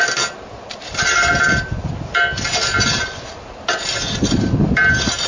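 A homemade steel forge rake, made from riding-lawnmower steel, scraping ash and unburned charcoal across the metal grate of a wheel-rim forge. There are about five raking strokes, each a gritty scrape with metallic clinks and a brief ring.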